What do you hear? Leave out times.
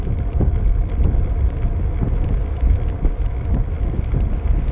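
Wind buffeting the microphone of a seatpost-mounted rear camera light on a moving bicycle, over a steady rumble of tyres on tarmac, with many small rattling ticks from the mount.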